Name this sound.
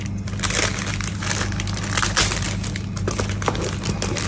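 plastic bag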